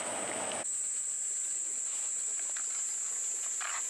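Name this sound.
camping stove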